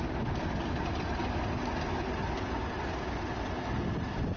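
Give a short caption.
Two Class 37 diesel locomotives, with English Electric V12 engines, running as they haul a train slowly past.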